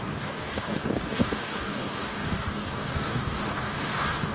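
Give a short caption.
Pressure washer running with a steady hum, its water spray hissing now and then as it hits the truck.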